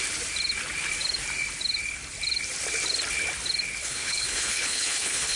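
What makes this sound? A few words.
insects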